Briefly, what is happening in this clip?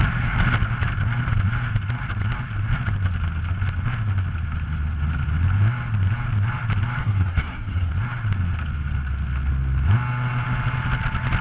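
Radio-controlled model vehicle's motor running and changing pitch as the throttle rises and falls, heard close from a camera mounted on the vehicle as it drives over grass.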